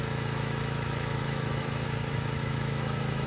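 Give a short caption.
Two-wheel walking tractor's engine running steadily under load as it drives a Berta rotary plow through the soil.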